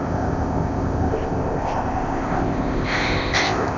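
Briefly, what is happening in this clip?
Traffic noise on a street, with a vehicle passing close by.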